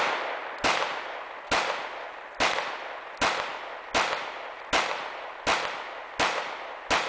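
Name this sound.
pistol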